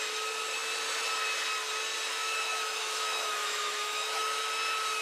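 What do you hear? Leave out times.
Skil handheld belt sander with a 50-grit belt running steadily over a wooden board, sanding off dried ink: a steady motor whine over the rasp of the belt on the wood.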